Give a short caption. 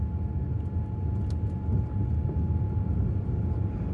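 Boeing 787-8 cabin noise during the climb-out just after takeoff, heard from a window seat over the wing: a steady deep rumble from the GEnx engines and the airflow, with a faint high whine held at one pitch.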